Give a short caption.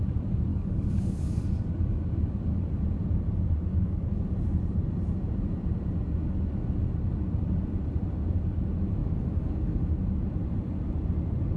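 Car heard from inside the cabin.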